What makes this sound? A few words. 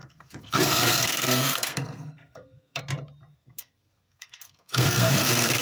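power drill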